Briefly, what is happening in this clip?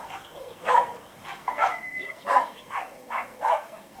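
Dogs, likely puppies, barking and yipping in a long run of short calls in quick succession.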